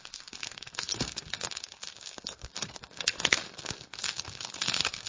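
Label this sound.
plastic wrapper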